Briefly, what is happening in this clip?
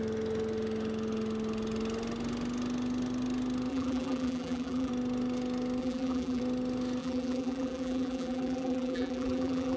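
Billy Goat KV601SP walk-behind leaf vacuum running steadily under load as it is pushed over cut dry grass, vacuuming it up.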